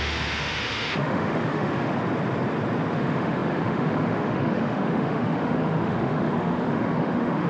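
Many automatic weaving looms running together in a weaving shed, a dense, steady mechanical clatter and hiss that sets in about half a second in.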